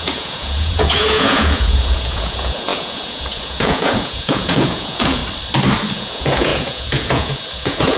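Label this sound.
power tool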